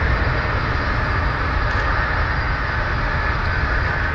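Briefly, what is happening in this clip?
Twin turbofan engines of a jet airliner idling on the ground, a steady low rumble with a steady whine above it.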